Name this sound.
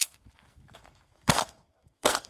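pistol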